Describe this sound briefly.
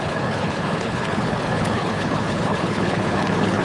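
City traffic on a wet street.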